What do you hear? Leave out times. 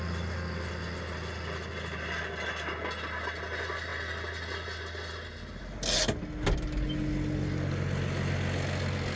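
Tractor diesel engine running steadily, pulling a heavy field roller across cultivated soil.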